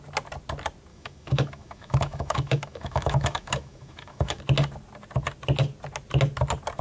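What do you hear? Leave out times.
Touch typing on a Realforce 87U tenkeyless keyboard with Topre switches: runs of quick keystrokes in bursts, broken by short pauses.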